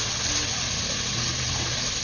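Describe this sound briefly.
Steady high-pitched hiss over a low rumble of open-air ambience, even throughout with no distinct events.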